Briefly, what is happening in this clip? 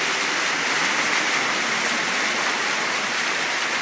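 Floodwater rushing and splashing around a car's tyres and body as it drives through a flooded street, heard through an open side window.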